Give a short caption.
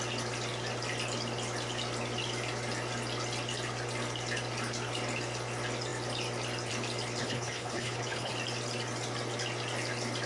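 Reef aquarium water circulating: a continuous trickling, dripping splash of water with a steady low pump hum underneath.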